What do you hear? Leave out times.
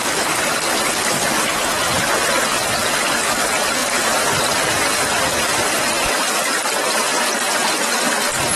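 Steady rushing of a flowing stream, an even hiss of water with a couple of small shifts in level.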